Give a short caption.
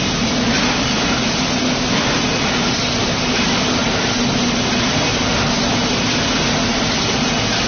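Steady loud din of an automatic paint-can body production line, its conveyors carrying tinplate 5 L can bodies, with a constant low hum and a few faint clicks.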